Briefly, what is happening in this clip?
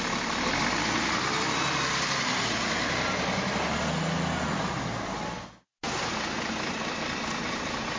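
A large vehicle's engine running steadily.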